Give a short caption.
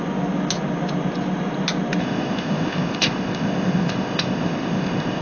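A handful of small, sharp plastic clicks and taps as the parts of a Hornby Class 92 model locomotive's chassis are handled and fitted together.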